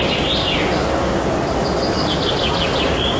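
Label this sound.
bird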